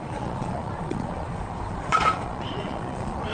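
Baseball bat striking a pitched ball: one sharp crack with a brief ring, a bit over one and a half seconds in.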